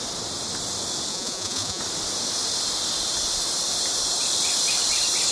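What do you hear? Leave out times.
Chorus of insects.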